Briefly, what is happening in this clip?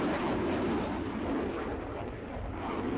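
Italian Air Force Eurofighter Typhoon's twin EJ200 turbofan engines as the jet manoeuvres overhead.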